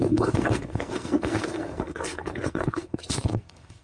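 Close handling noise as a phone camera and plastic toy figures are moved about a toy set: rubbing and scraping with a run of sharp knocks. It starts suddenly and stops about three and a half seconds in.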